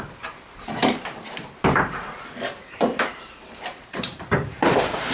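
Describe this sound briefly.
Irregular knocks, taps and scuffs of hands and climbing shoes on holds bolted to a steep plywood climbing board, with one louder knock late on.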